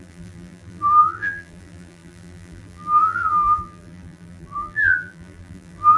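A person whistling a few short, mostly rising notes with pauses between; the longer one about three seconds in rises and falls. Just before the end comes a short rising sweep.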